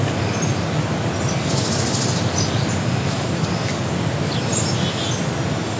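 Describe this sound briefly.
Outdoor ambience: a steady background hiss with small birds chirping briefly here and there.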